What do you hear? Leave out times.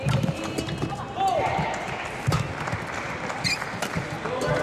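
Badminton rally in an arena: rackets striking the shuttlecock with sharp pops at irregular intervals, shoes squeaking on the court, and crowd voices and shouts throughout.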